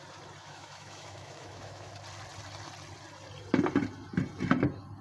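Chicken and vegetables simmering gently in a wok over a low flame, a soft steady bubbling hiss. About four seconds in, a glass lid is set on the pan with a quick run of ringing clinks and knocks.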